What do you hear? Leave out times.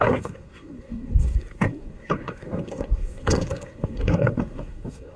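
Flat stones knocking and clinking against one another as they are set by hand into a dry-stacked stone wall.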